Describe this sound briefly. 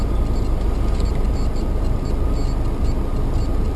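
Car driving, heard from inside the cabin: a steady low rumble of engine and tyre noise, with faint, irregular light ticks.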